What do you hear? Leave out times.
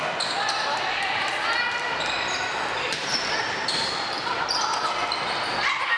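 Volleyball rally in a large, echoing gym: players and spectators calling and shouting over steady crowd chatter, with sneakers squeaking on the hardwood court and the ball being struck.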